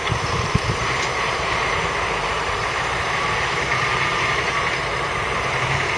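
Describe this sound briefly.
Valtra T174 tractor's 7.4-litre six-cylinder diesel engine running steadily under load, pulling a five-furrow reversible plough through the soil, with a steady high whine over the engine note.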